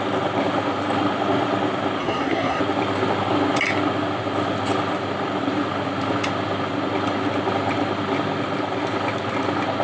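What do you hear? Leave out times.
Sewing machine running steadily, stitching a zip onto dress fabric.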